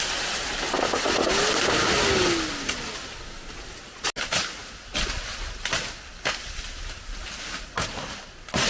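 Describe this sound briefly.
A blade chopping banana plant by hand.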